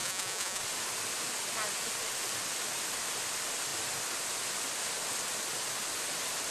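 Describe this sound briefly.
Waterfall rushing into a river pool, a steady, even hiss of falling water.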